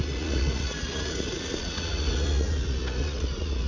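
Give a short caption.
Wind on the microphone gives a steady low rumble aboard the fishing boat.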